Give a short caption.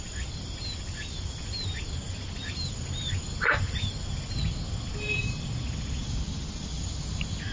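A faint, steady chorus of insects trilling at several pitches.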